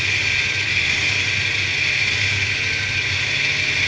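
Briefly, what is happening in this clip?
Polaris Indy snowmobile's two-stroke engine running at an even cruising speed, with the whir of its track, steady throughout.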